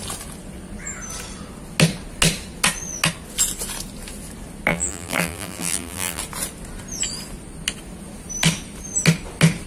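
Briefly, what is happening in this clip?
Hammer striking a steel chisel held against a drum brake shoe. The sharp metallic blows come singly and in short runs.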